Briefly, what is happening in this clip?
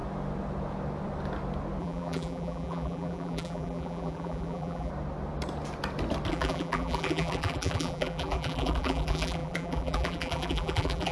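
Computer keyboard typing.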